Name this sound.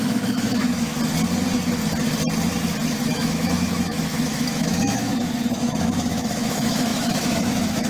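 car engine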